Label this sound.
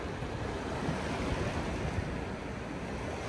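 sea surf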